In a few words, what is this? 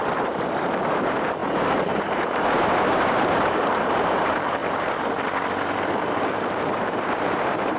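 motorcycle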